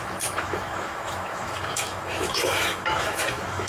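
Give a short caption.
Eating utensils clinking and scraping against bowls and dishes, in irregular sharp clinks with a few longer scrapes.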